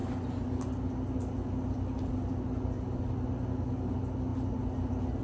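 Steady hum of an air conditioner running, with a constant low drone and a faint click about half a second in.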